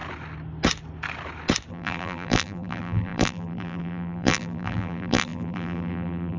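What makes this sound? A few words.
rifle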